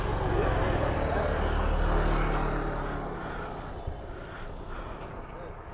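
A motor vehicle passing close by on the road, its engine sound swelling to a peak about two seconds in and then fading away.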